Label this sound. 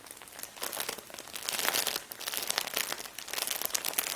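crinkly material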